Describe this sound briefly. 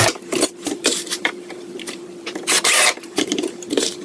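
Makita cordless drill-driver driving screws through metal coat hooks into an oak board.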